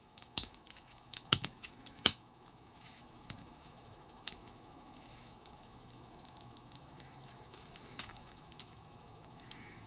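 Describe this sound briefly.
Small plastic building bricks clicking and snapping together as they are pressed on by hand.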